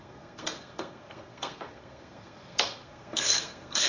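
Ratchet wrench clicking as the bolts on a Honda CX500's thermostat housing are worked loose: a few scattered single clicks at first, then louder, quicker strokes near the end.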